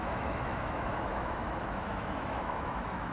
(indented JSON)
{
  "title": "Limerick City, Co. Limerick, Ireland - Ted Russel Park",
  "date": "2014-07-18 13:44:00",
  "description": "road traffic noise from Condell Road, industrial noise from across River Shannon, birds",
  "latitude": "52.66",
  "longitude": "-8.66",
  "altitude": "5",
  "timezone": "Europe/Dublin"
}